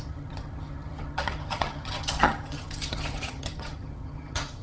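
2023 Panini Donruss Optic football cards handled in a stack, slid one past another with a few short, soft swishes and clicks. A steady low hum sits underneath.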